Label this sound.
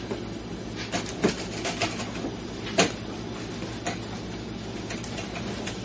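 baguette knocks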